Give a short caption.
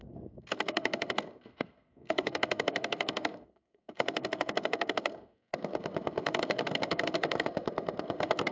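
Belt-fed machine gun firing long bursts of automatic fire close to the microphone.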